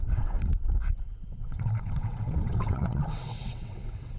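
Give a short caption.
Underwater sound of scuba diving.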